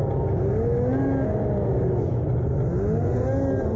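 Snowmobile engine running at low speed with a steady low drone, its pitch rising and falling in repeated revs about every two seconds.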